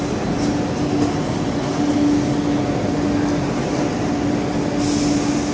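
Railway station platform ambience: a steady electric hum over a low rumble, with a short hiss about four and a half seconds in.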